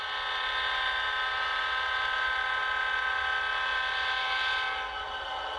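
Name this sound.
train horn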